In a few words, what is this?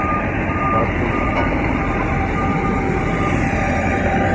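reversing alarm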